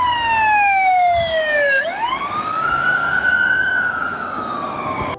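Police siren wailing: one slow downward sweep, then a quick rise into a long tone that sags slowly before cutting off suddenly.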